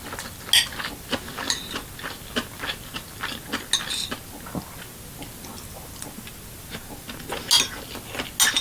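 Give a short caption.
Metal spoon clinking and scraping against a porcelain plate as fried rice is scooped up, with chewing between scoops. A few sharp clinks stand out from the softer clicks.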